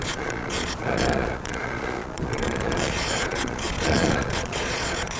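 Baitcasting reel being cranked against a hooked muskie on a bent rod: a continuous mechanical whirring of the reel's gears, with many small clicks.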